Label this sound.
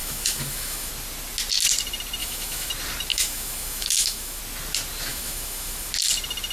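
BBs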